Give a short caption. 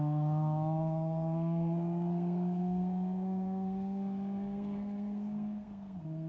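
Rally car engine slowing into a corner.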